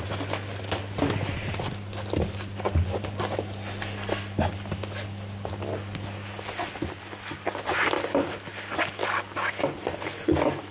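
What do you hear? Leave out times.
Four-week-old puppies moving about on crinkly puppy training pads.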